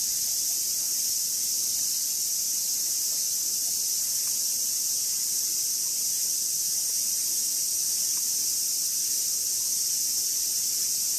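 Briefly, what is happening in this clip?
A chorus of summer cicadas droning steadily at a high pitch.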